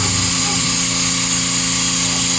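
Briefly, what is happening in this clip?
Steady electrical hum with a high hiss from hospital equipment.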